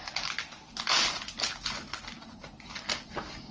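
A small plastic-foil surprise packet crinkling and crackling in a child's fingers as she works at opening it, with one louder crackle about a second in.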